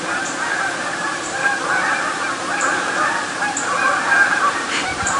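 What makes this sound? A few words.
bird flock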